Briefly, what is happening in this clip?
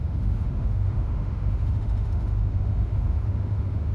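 Mercedes-Benz Tourismo coach under way, heard from inside the passenger cabin.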